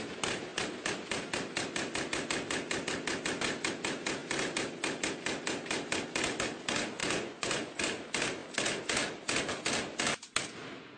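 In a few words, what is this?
gunfire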